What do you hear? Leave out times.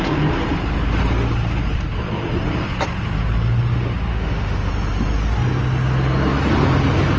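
Ford F-250's 6.0 Power Stroke diesel V8 running under load as the truck pushes snow with its Boss plow, the engine note rising and falling with the throttle. A constant noisy rush of the blade and snow lies under it.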